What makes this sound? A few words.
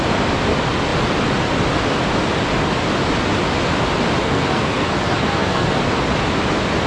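waterfall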